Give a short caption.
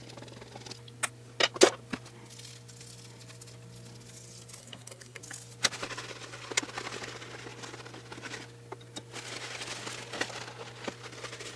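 Paper towels rustling and rubbing in bursts as a vintage sewing machine's body is wiped down, with scattered sharp clicks and knocks against the machine.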